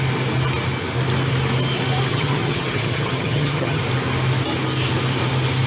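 Pabda fish and eggplant curry bubbling and sizzling steadily in an oily gravy in a pan, cooked down nearly done. Near the end a metal spatula knocks against the pan as stirring begins.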